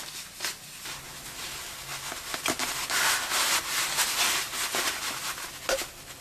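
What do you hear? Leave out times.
Gloved hands working a small orange tool on PEX tubing.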